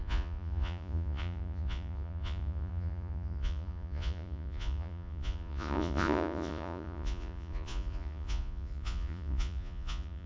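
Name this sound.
footsteps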